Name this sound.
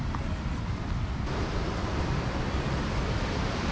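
waterfall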